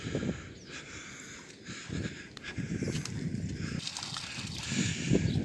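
Footsteps on a dirt path with camera handling noise: soft, uneven thumps and rustles over faint outdoor ambience.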